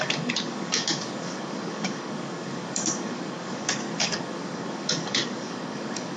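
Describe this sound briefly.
Typing on a computer keyboard: irregular keystrokes, singly and in short runs.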